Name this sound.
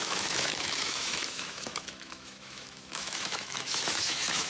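paper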